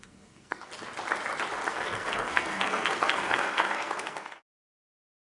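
Audience applauding, swelling quickly over the first second or so, then cut off abruptly.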